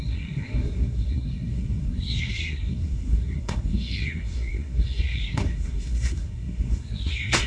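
Birds chirping in short calls every second or two over a steady low rumble, with a few sharp clicks.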